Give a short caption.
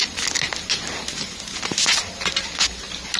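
Handling noise.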